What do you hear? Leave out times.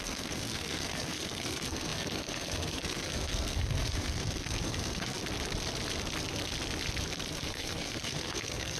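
Three small pool-deck fountain jets spraying water that falls back and splashes onto the shallow tiled pool: steady splashing with a constant patter of droplets.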